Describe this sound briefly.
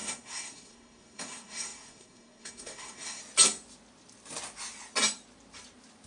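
Kitchen knife cutting octopus on a plastic cutting board: irregular taps and knocks of the blade against the board, a few much sharper than the rest, from slicing gently rather than pounding.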